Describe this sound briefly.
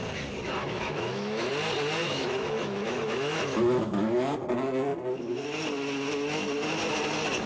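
Race car's engine revving up and down again and again as it drifts sideways up a mountain road, with tyres squealing. The sound changes abruptly a little past the two-thirds mark as the footage cuts.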